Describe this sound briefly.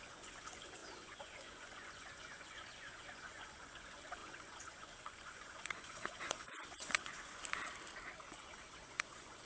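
Shallow creek water trickling faintly.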